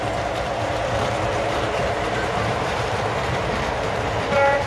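Model train cars rolling steadily along the track, a continuous wheel rumble, with the model diesel locomotive's horn sounding briefly near the end.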